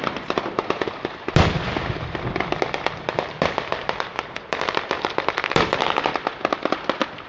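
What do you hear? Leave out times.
Ground firework battery (batteria sanseverese) going off: a rapid chain of firecracker bangs and crackling.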